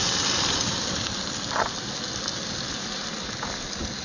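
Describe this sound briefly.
Steaks sizzling as they sear in a hot cast-iron skillet.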